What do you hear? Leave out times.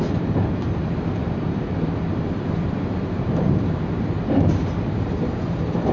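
Electric train running at speed, heard from inside the driver's cab: a steady running rumble with irregular wheel knocks as it crosses points and rail joints.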